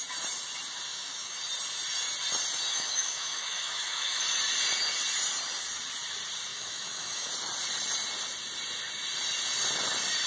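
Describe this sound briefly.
Freight train cars rolling past close by: a steady high-pitched squeal and hiss of steel wheels on rail, with faint clacks of the wheels.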